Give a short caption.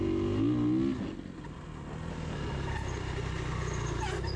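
Off-road racing engines revving hard and easing off again and again, their pitch rising and falling over and over.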